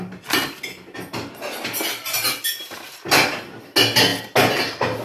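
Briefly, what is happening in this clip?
Metal utensil stirring milk, flour and pudding powder in a stainless steel pot, clinking and scraping against the pot. The custard cream mix is being combined before cooking.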